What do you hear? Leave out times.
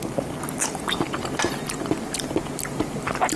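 Close-miked crunching and cracking as the shell and legs of a raw blue swimming crab are bitten and chewed.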